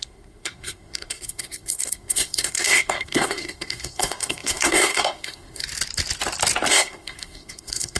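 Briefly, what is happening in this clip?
Utility-knife blade cutting and scraping into a hard bar of soap, crisp crunching as chips and flakes break off, in repeated strokes with short pauses between.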